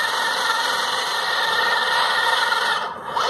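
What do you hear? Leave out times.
1/10-scale RC truck's motor and drivetrain whining at high revs while the truck stays put.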